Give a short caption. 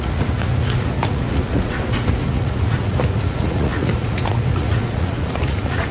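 Small dog gnawing a bone: irregular sharp crunches and clicks of teeth on bone, over a steady low hum.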